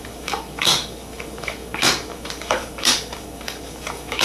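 Tarot cards being handled on a table: four sharp card snaps about a second apart, with a few fainter ticks between them.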